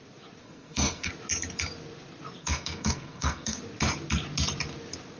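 Computer keyboard typing: a quick run of about fifteen to twenty keystrokes from about half a second in to about five seconds in, ending as the command is entered with the Return key.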